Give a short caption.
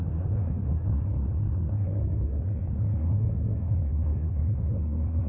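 BMW R1200 GS Rallye's boxer twin engine running under way, with road and wind noise.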